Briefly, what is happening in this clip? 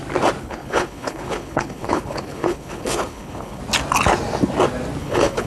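Close-miked chewing of a crunchy raw green vegetable.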